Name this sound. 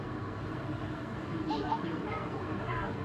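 children's voices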